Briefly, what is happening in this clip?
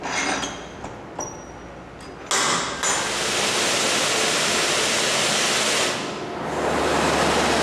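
Metal clanks and knocks from a stainless steel cooking chamber and its loaded sausage rack.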